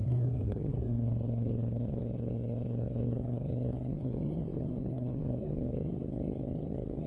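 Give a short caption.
Yamaha Super Ténéré 1200's parallel-twin engine running at speed, heard loud from the bike itself.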